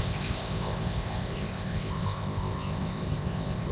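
Steady drone of a commercial kitchen wok stove and its fan: a constant low hum under an even rushing noise.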